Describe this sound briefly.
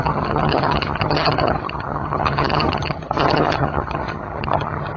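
Electric mountain bike ridden over a rough trail: tyres rolling on the dirt and the bike rattling and knocking over bumps.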